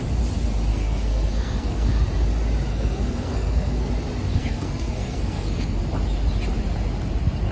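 Outdoor street ambience: a steady low rumble with a few faint, short high chirps.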